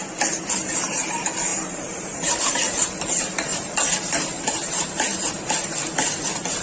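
Steel ladle stirring chana dal and urad dal as they roast lightly in a little oil in a stainless steel kadai: irregular scrapes and clinks of the ladle on the pan over a steady faint sizzle.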